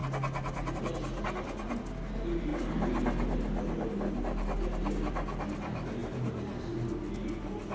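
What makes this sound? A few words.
crayon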